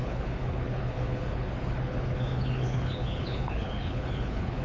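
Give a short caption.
Steady low mechanical rumble of vehicles with a constant hum.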